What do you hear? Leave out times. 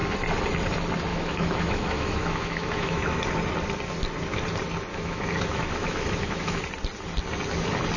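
Okra, potato and fish curry bubbling at a steady boil in a nonstick pan, full of small pops and crackles, over a low hum that cuts in and out.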